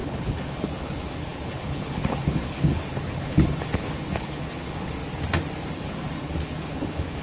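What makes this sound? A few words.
hand tools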